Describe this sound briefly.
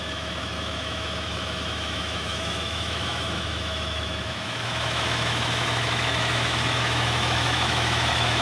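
Diesel engine of a 2001 Freightliner FS65 Blue Bird school bus idling steadily.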